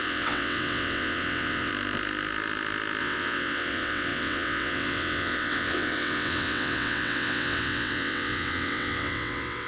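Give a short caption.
Sumitomo SH75 mini excavator running as it digs, its engine and hydraulics giving a steady mechanical hum.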